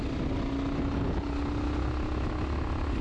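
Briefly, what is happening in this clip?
Enduro motorcycle engine running steadily under changing throttle while riding, its pitch wavering up and down.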